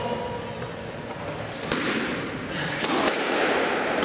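A squash rally: the ball cracking off the racquet and the court walls several times from about two seconds in, each hit echoing in the enclosed court.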